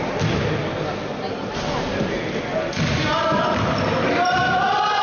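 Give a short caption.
Basketball bouncing on a wooden gym floor during play, mixed with men's voices calling out, echoing in a large hall.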